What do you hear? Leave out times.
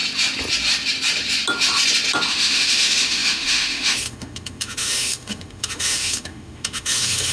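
Kitchen food-prep sounds: stretches of steady rasping noise and scattered clicks and knocks of utensils on dishes.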